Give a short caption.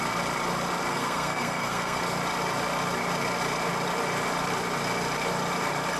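Vertical milling machine with a fly cutter taking a facing cut across a brass plate: a steady machining drone with a fast, regular pulsing.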